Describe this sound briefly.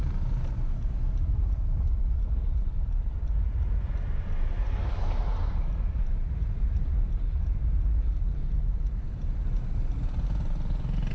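Steady rumble of a car driving along a road, heard from inside the cabin, with a couple of brief whooshes.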